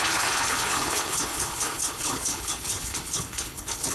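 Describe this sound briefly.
Hot water poured from a metal jug into a small stainless saucepan of hot oil and tomato paste, sizzling as it goes in, while a wire whisk stirs.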